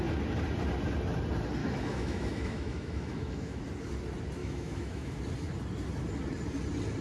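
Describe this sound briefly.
KRL Commuter Line electric train running past: a loud, steady rumble of wheels on rails and traction motors, easing off slightly over time.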